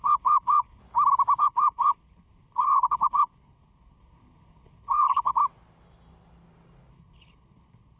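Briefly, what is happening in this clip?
Zebra dove calling.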